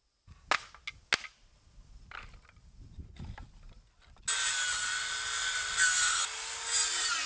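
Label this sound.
circular saw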